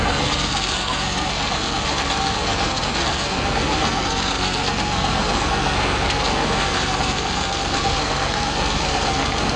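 Guru Hindustan Missile Model paddy thresher running steadily under load, threshing paddy, with a dense, even mechanical churn and a steady hum held at one pitch.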